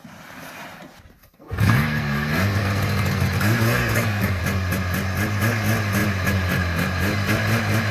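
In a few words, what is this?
snowmobile engine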